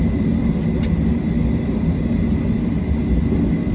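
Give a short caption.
Cabin noise of a Boeing 737-700 taxiing: its CFM56-7B engines running at taxi power, a steady rumble heard from a seat over the wing, with a faint steady whine above it.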